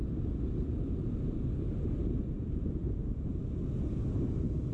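Wind buffeting the microphone of a camera on a moving bicycle: a loud, steady, low rumble.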